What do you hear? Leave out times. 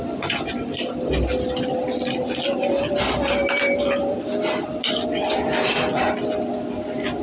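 Close-up eating sounds of a burger being chewed, with many short scattered clicks and crinkles from handling its paper wrapper and a plastic utensil, over a steady low hum.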